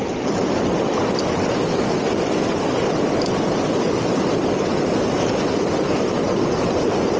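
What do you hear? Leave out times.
Rushing mountain stream tumbling over boulders in white-water rapids.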